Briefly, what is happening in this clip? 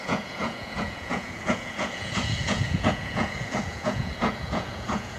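Steam locomotive working hard as it approaches.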